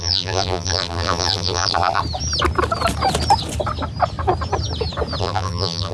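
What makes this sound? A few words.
chicken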